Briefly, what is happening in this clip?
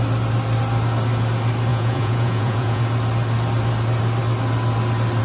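Steady low electrical hum under an even fan-like hiss: the background noise of machinery and ventilation running in a machine shop.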